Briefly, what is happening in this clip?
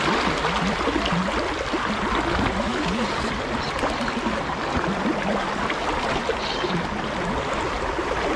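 Fast-flowing river water rushing steadily through a shallow run.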